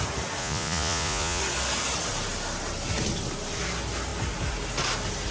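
Water hissing steadily from a grooming-tub hose sprayer onto a wet dog's coat, with two brief clicks a little past the middle and near the end.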